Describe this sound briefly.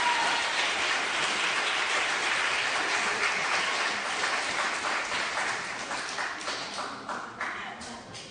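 Audience applauding in a reverberant recital hall, starting abruptly as the piano stops.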